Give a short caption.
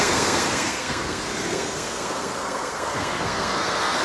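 Small waves breaking and washing up the sand close by.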